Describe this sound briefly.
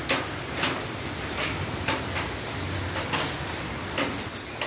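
A bunch of keys jingling as they are carried.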